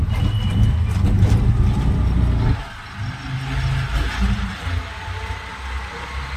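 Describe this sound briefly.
Auto-rickshaw running along an open road, heard from inside the cab: a steady engine and road rumble.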